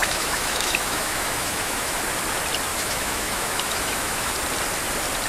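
Light rain falling on a pond: a faint, steady hiss with scattered drop ticks, bunched in the first second.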